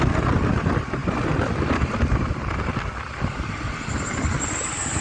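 Road traffic noise from a light truck running on the road, heard from a moving camera with wind buffeting the microphone.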